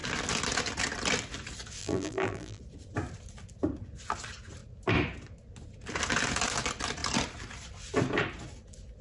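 Tarot cards being shuffled by hand: stretches of rapid card flicking and rustling, with a sharp knock about five seconds in.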